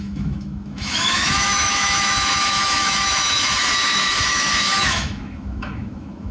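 Cordless drill run for about four seconds, starting about half a second in, driving a screw into the corner of a timber frame. It spins up briefly, then holds a steady whine before stopping.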